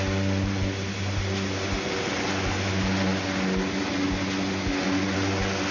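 Greenworks 1700 psi electric pressure washer running with its cyclone spray head: a steady motor hum under the loud hiss of the water jet striking the trailer's side panel.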